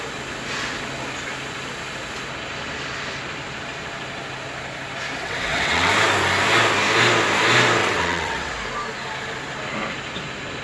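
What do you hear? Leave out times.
Small van's engine idling during an exhaust emission test.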